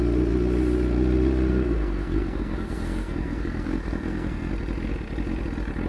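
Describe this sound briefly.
BMW S1000RR superbike's inline-four engine idling just after being started.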